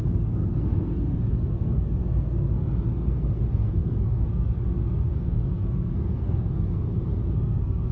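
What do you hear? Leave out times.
Steady road and tyre noise of a car driving at speed, heard from inside the cabin as an even low rumble.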